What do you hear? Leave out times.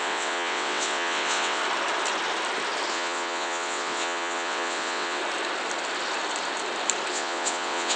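Distant container freight train behind an electric locomotive rolling slowly along the rails: a steady hiss with a few scattered light clicks and ticks.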